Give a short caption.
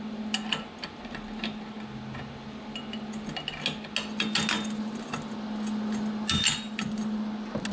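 Metal-on-metal clinks and knocks: a steel strut tube, jig and bar clamps being handled and set down on a steel welding table, in scattered clusters, over a steady low hum.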